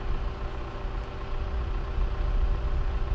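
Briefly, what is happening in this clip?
A motor running steadily.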